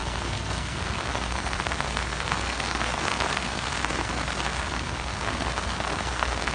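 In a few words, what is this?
rain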